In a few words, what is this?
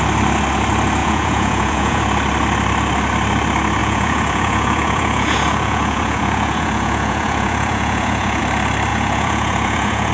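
tractor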